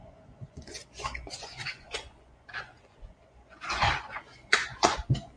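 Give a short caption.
Paper picture book being handled and a page turned.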